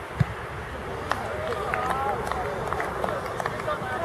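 Distant shouts and calls of players on a football pitch over steady outdoor background noise, with a single dull thump about half a second in.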